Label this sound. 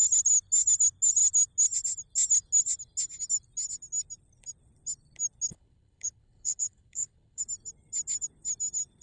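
nestling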